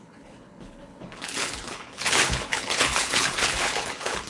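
Vacuum-seal plastic bag crinkling and crackling as it is pulled open and peeled away from the package inside. It starts about one and a half seconds in and is loud and continuous from about two seconds in.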